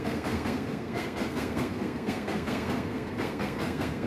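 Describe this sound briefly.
Steel wheels of Indian Railways freight wagons rolling past close by on the rails: a steady loud rumble with rapid clacks of the wheels over the rail.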